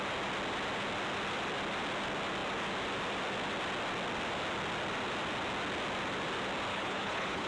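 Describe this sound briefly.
Wind rush and motor-and-propeller drone picked up by a small camera riding on an E-flite Leader RC model plane in flight. It is a loud, even hiss with a faint steady hum under it that shifts slightly in pitch now and then.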